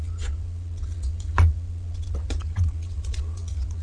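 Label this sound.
computer clicks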